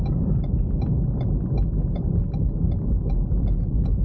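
Turn-signal indicator clicking steadily, about two and a half clicks a second, over the low rumble of road and tyre noise inside a moving car's cabin.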